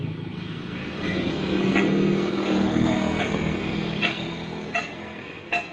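A motor vehicle engine running, swelling to its loudest about one and a half to two and a half seconds in and then fading, as if passing on the road. Short, sharp chirps repeat about every three quarters of a second over it.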